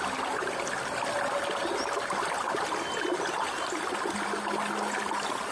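Shallow spring-fed stream flowing over stones: a steady babble of small gurgles and splashes.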